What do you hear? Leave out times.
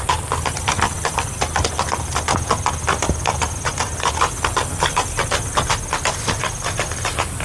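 Tennessee Walking Horse's hooves striking a gravel lane under a rider at a gait.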